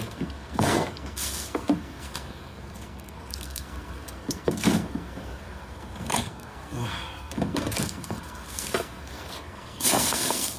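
Small electrical parts and hardware being handled and set down: scattered knocks, clicks and light rattles, with a brief rustling noise near the end.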